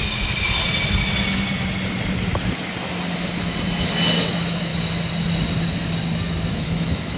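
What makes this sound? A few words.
jet engine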